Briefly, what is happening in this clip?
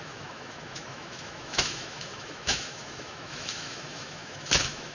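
Irregular sharp snaps and knocks, more than a dozen.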